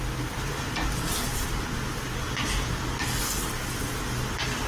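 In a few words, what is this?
room tone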